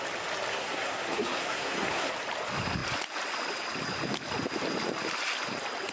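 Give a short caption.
Shallow stream rushing over rocks, with irregular splashing as a person wades and gropes in the water by hand.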